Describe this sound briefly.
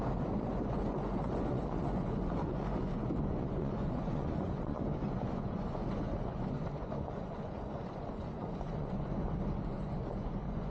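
A steady low engine hum with wind noise on the microphone.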